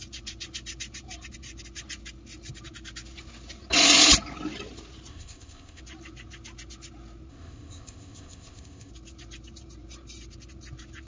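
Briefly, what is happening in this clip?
Double-edge safety razor with a fresh Personna Platinum blade scraping through stubble on a lathered scalp: a quick, fine crackle of hairs being cut.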